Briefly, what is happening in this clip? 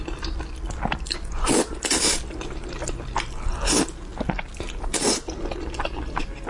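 Close-miked eating sounds.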